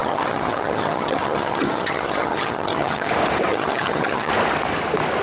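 Small waves lapping against the hull of a boat at sea: a steady wash of water with many small, irregular splashes and drips.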